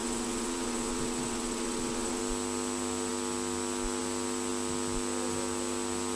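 Steady electrical mains hum with a buzzy stack of unchanging overtones, level throughout.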